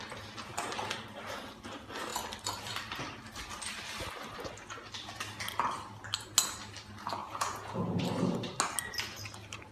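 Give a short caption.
Several dogs eating dry kibble from food bowls on a hard floor: irregular clinks, knocks and rattles of the bowls being nosed and pushed about.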